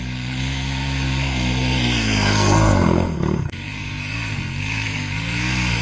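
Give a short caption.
Enduro motorcycle engine under hard throttle as it is ridden, its pitch repeatedly rising and falling with the revs.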